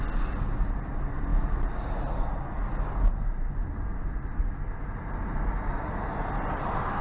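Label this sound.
car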